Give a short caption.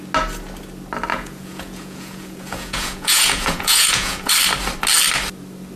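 Ratchet wrench clicking in four short runs as it turns a bottom-bracket tool, threading a bottom-bracket cup into a steel bicycle frame's shell.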